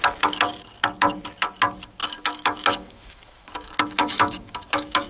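Hand chisel struck with a hammer, cutting into expanded obsidian (a porous volcanic-glass stone) while carving the face of a stone bear: quick ringing taps about three or four a second, with a short pause a little past halfway.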